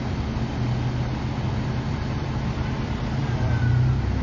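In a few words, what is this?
vehicle engine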